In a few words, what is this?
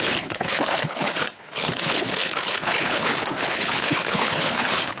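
plastic bag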